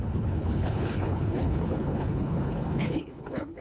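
Motorhome engine and road noise heard inside the cab, a steady low drone that cuts off about three seconds in as the vehicle comes to a stop.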